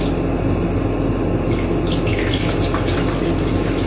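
Kitchen tap running steadily into the sink, with a few faint clinks.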